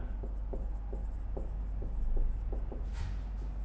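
Marker pen writing on a whiteboard: a string of light taps and short scratchy strokes, with one longer stroke about three seconds in. A steady low hum runs underneath.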